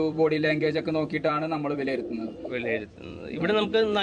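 Gaditano pouter pigeons cooing under a man's speech.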